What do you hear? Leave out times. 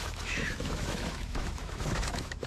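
Rubbish being rummaged through by a gloved hand in a dumpster: plastic bags and wrapping crinkling and rustling, cardboard boxes and bottles shifting, with frequent short knocks.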